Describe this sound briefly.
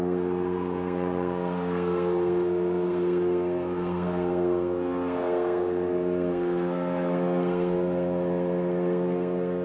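Engine-driven ducted fans of a personal VTOL hover platform running steadily at hover power, one constant pitch with slight wavers.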